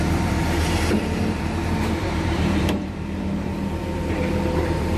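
Engine running at a steady idle, with a few sharp clicks over it.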